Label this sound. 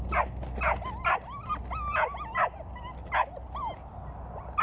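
puppy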